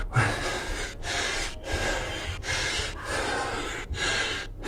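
Heavy, fast breathing of a man mid-way through a set of Navy SEAL burpees, panting in and out every half second or so. A soft thud of a landing on the floor comes right at the start.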